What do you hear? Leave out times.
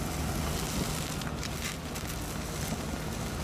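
Lump charcoal fire flaring in a charcoal chimney as fat from a searing porterhouse steak drips onto the coals.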